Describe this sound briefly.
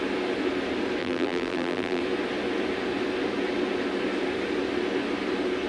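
Steady hum inside a VMZ-5298.20 trolleybus standing still in traffic, from its onboard equipment.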